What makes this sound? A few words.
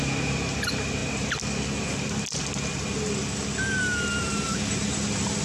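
forest ambience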